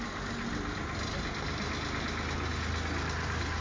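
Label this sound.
engine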